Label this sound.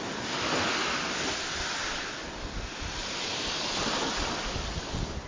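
surf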